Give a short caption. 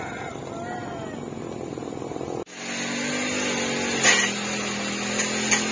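Small metal garden trowel digging into loose soil and tipping it into a plastic grow bag, with several short, sharp scrapes, over a steady hum.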